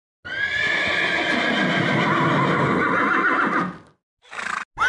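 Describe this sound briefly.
Horses whinnying.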